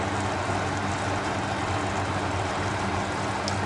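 Oil-and-curd masala of onions and spices simmering and sizzling steadily in a large aluminium pot, with a low steady hum underneath.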